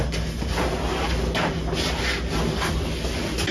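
A few faint knocks and clicks of objects being handled, the loudest near the end, over a steady low hum in a small room.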